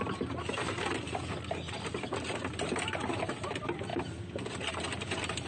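Pigeons pecking feed off a corrugated roof sheet: rapid, irregular taps of beaks against the sheet.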